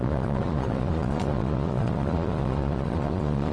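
Steady road, tyre and engine noise heard inside a Peugeot car's cabin while it cruises at motorway speed.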